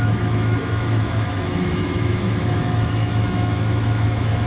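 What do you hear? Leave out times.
Brown & Sharpe coordinate measuring machine running a scanning probe around the bore of an aluminum ring: a steady low hum that swells and eases in stretches as the axes move, with faint steady whines above it.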